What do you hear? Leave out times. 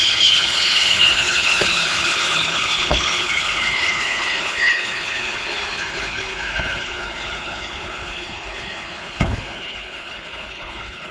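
Let L-410 Turbolet's turboprop engine winding down after shutdown.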